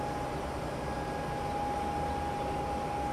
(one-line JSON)
{"title": "wild turkeys and construction noise, Headlands CA", "description": "early morning recording trying to capture the wild turkey call which was masked by some road surfacing process", "latitude": "37.83", "longitude": "-122.52", "altitude": "41", "timezone": "Europe/Tallinn"}